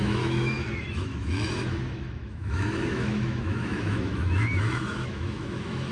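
Monster truck's supercharged V8 engine running loud under throttle, easing off briefly about two seconds in and then revving back up.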